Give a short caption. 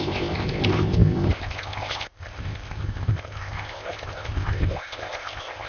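Shallow stream running over a stony bed: a steady trickling, splashing water sound.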